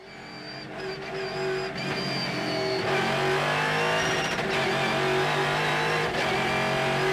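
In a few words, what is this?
race car engine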